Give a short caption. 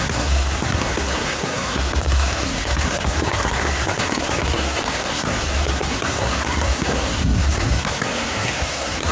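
Steady rain falling.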